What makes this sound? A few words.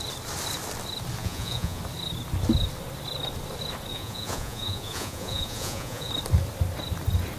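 cricket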